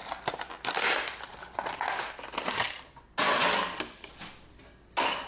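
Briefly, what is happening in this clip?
Plastic blister packaging of a fishing lure being pried and torn open, crackling and crinkling in several irregular bursts.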